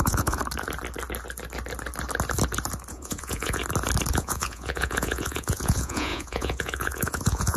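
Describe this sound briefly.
Fingernails tapping and scratching fast on a round white plastic lid close to the microphone.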